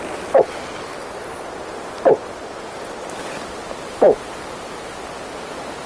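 A hunter calling moose with his voice through cupped hands: three short grunts about two seconds apart, each dropping in pitch, like a bull moose's grunt.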